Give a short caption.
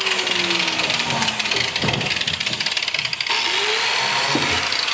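A handheld power tool cutting out the cross piece in the bottom of a plastic garbage can, with a steady hiss throughout.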